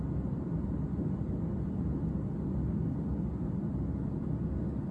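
Steady, loud low rumble of an airliner's engines and rushing air, heard from inside the passenger cabin.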